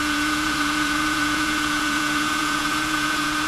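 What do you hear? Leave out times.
Dremel rotary tool on a flex shaft, its small ball burr grinding detail into a carved wooden lure.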